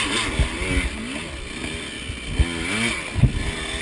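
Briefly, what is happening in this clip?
KTM 200 XC two-stroke dirt bike engine revving up and down as it climbs a rough trail, with sharp knocks from the bike hitting rocks and roots.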